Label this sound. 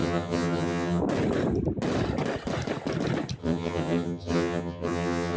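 firework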